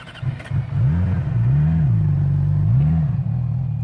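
Sport motorcycle engine being revved, its pitch rising and falling about three times in quick throttle blips over a steady run.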